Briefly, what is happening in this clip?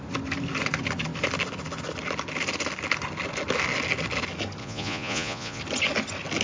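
Knitted scrubber and rubber-gloved hands scrubbing a Smeg blender's wet rubber gasket ring and blade assembly: a dense, steady run of small scratchy rubbing sounds.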